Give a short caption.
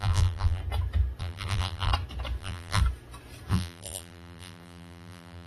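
Typing on a computer keyboard.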